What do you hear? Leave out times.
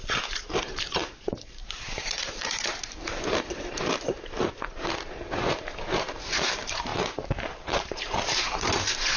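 Matcha-dusted frozen ice crunching as it is scraped up with a metal spoon from a plastic tub and bitten and chewed; a dense run of sharp crackles and crunches.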